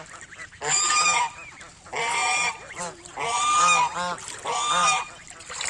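Domestic white geese honking repeatedly: about six loud, drawn-out honks a second or so apart, with quicker, shorter calls in between.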